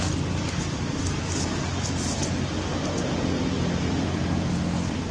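Steady low background rumble with a few faint, short, light rustles.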